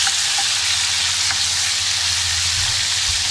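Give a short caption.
Small whole fish frying in a pan of hot oil, a steady sizzle.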